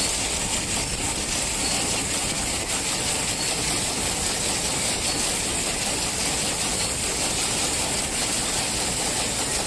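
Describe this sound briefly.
Combine harvester running steadily at close range while its unloading auger pours threshed wheat into a trailer: a loud, even machine noise with the rush of falling grain, unbroken throughout.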